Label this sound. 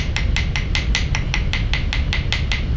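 hammer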